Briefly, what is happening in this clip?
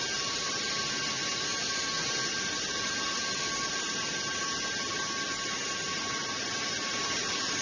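Sleeve labeling line with its steam shrink tunnel running: a steady machine hiss with two steady high tones over it.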